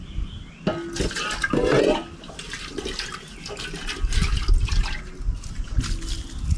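Water splashing and pouring from a metal cooking pot as soaked beans are drained and rinsed, with a short metallic knock and ring of the pot about half a second in. The pour spatters onto grass near the end.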